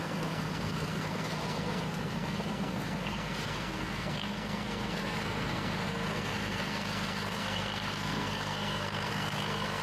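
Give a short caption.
Heavy diesel engines of earthmoving machinery running steadily.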